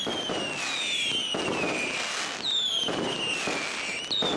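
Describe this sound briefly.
Fireworks display.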